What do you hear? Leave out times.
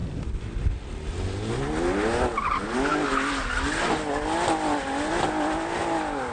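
The 2018 Ford GT's twin-turbocharged 3.5-litre V6 being revved hard and repeatedly while it spins donuts, its pitch rising and falling in quick waves with several sharp climbs, over tyres skidding on wet pavement.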